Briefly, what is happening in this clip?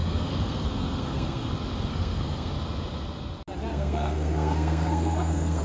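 Heavy MAN truck's diesel engine running under load as it hauls a crawler crane on a lowboy trailer up a steep hairpin.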